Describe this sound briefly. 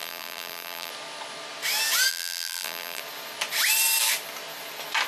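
Cordless drill-driver run in two short bursts on the screws of a car's plastic air-conditioner evaporator housing, its motor whine rising as it spins up each time. A few sharp plastic clicks and knocks follow as the housing is handled.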